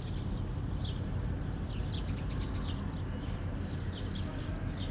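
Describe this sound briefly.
Small birds chirping, many short high chirps repeating throughout, over a steady low background rumble.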